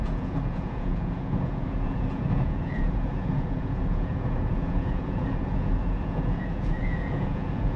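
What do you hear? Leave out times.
Diesel railcar running along the track at steady speed: an even rumble of engine and wheels on rail.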